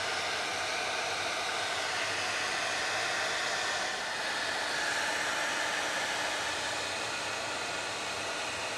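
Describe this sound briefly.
Heavy-duty hair dryer running continuously on high heat, a steady rush of air with a faint motor whine; here it is melting crayon wax and blowing it onto a canvas. Its tone shifts slightly a few times as it is moved.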